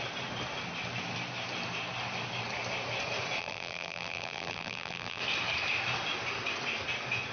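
O-scale model trains running on the layout: a steady electric-motor and gear whine with wheel noise on the track, over a low hum.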